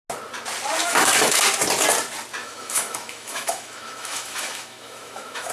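A small bird trapped indoors fluttering and scrabbling against the window glass as it tries to get out: a dense burst of wing flaps and taps about a second in, then a few scattered taps.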